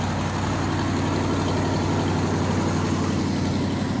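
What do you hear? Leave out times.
1974 Ford F-350's 390 V8 idling steadily, still cold after a start following two weeks of sitting.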